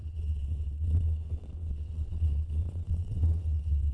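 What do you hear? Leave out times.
Fingertips scratching and rubbing a foam microphone windscreen right on the mic, giving a dense, low, rumbling scratch that swells and dips irregularly.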